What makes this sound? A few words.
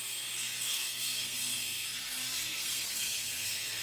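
angle grinder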